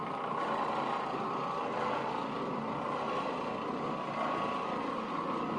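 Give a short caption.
Oreck Orbiter orbital floor machine running steadily, its motor humming as the bonnet pad scrubs across the carpet.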